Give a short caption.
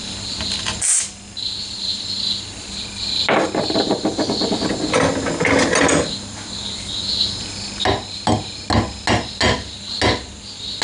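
A steel screwdriver tip working at rust on an old cast-iron charcoal iron.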